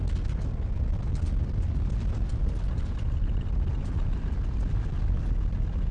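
Loud, deep continuous rumble with scattered crackles and rattles: the sound of an earthquake's strong shaking.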